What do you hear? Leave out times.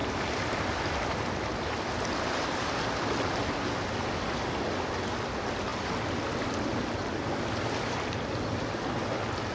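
Steady rushing and churning of water from a motor yacht's wake and surf in the inlet, with a low engine hum underneath.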